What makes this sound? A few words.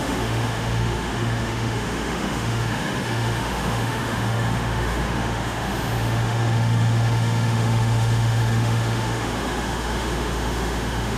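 diesel train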